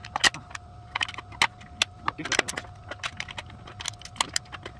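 Irregular clicks, taps and crinkles of plastic toy packaging being handled and pried apart to free a mini RC car, over a faint steady hum.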